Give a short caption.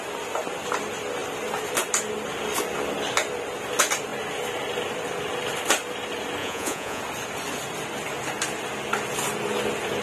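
Scattered clicks and light knocks of toys and packaging being handled, over a steady low hum.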